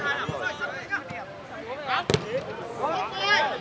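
One sharp thud of a football being kicked a little over two seconds in, among men's voices calling out, with a fainter click near the end.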